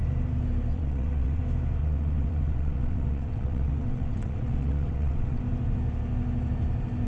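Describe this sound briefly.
Valtra tractor's diesel engine running steadily under load, heard from inside the cab while it drives over a silage clamp to compact the grass.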